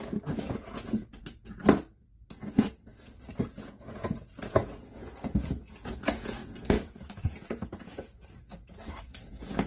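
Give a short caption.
Cardboard shipping box being opened by hand: packing tape cut and pulled, and the box handled and its flaps pried open, giving irregular scrapes, taps and rustles of cardboard.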